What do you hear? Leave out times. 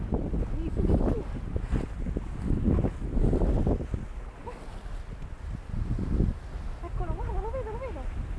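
Strong wind buffeting the microphone in gusts over the rush of waves and churning wake water from a sailboat running downwind in strong wind.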